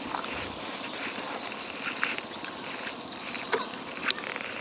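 Insects chirping steadily, with scattered faint ticks and one sharp click a little after four seconds in.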